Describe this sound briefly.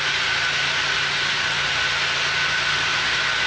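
Ventrac ET200 turbine blower on a Ventrac tractor running at work: a steady rush of air with a high, steady whine over the engine.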